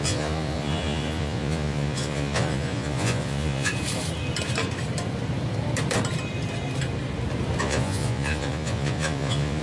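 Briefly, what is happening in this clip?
A metal spoon clinks and scrapes irregularly against a stainless-steel bowl as bhelpuri is tossed and served. Underneath runs a steady low hum of street traffic with background voices.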